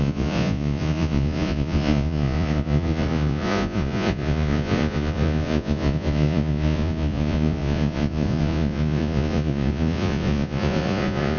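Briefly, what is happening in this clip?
Sport bike engine running at steady road speed under a heavy rush of wind noise.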